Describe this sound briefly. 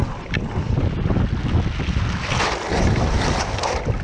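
Wind buffeting the microphone over water splashing along a Finn dinghy's hull, with scattered small knocks and slaps.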